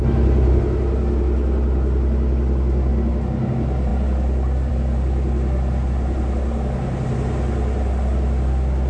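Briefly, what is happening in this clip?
Sportfishing boat's engine running steadily underway, a low drone with water rushing past the hull.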